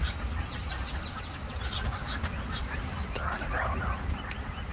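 A faint, distant wild turkey gobble, once, about three and a half seconds in, over a quiet outdoor background with faint bird chirps.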